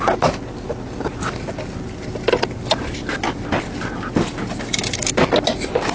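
Socket ratchet on an extension working a bolt on the plastic thermostat housing: scattered metal clinks and knocks, with a quick run of ratchet clicks a little past the middle.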